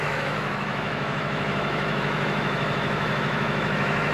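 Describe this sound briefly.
John Deere farm tractor engine running steadily at a loud, even level, heard from the driver's seat.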